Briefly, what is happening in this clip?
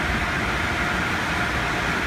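Peco tunnel car wash equipment running.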